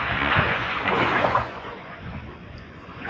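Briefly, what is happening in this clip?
Small sea waves washing up onto a sandy shore and draining back, swelling in three surges.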